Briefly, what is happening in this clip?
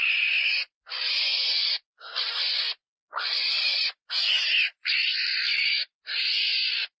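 Recorded lure call of a chồn đèn (mongoose).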